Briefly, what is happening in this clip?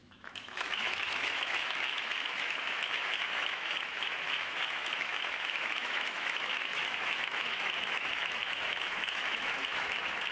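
Theatre audience applauding.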